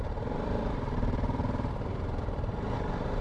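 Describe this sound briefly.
Motorcycle engine running steadily while riding at low speed, with wind noise on the microphone.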